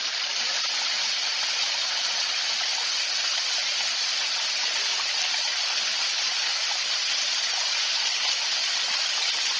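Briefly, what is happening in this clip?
Water spilling from a rock face and running over gravel into a creek: a steady, even rush of flowing water.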